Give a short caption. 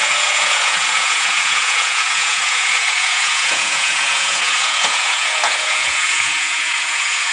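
Food processor running, its blade chopping cilantro chimichurri while oil is streamed in to make it creamy.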